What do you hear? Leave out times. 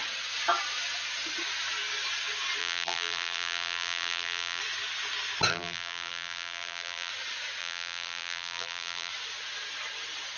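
Cooking at a gas stove: a metal spatula and utensils clink, knock and scrape against a wok and pot over a steady sizzling hiss.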